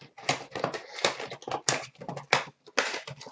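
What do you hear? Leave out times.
Plastic shrink-wrap crinkling and the cardboard box of 2015-16 Upper Deck Champ's hockey card packs being opened and handled as the packs are pulled out. The sound is a run of irregular rustles and crackles with short pauses between them.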